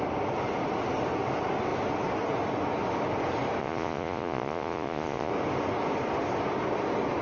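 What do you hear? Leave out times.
MTR Island Line M-Train electric metro car running between stations, heard from on board: a steady, even rumble of wheels on rail with a faint hum, holding the same level throughout.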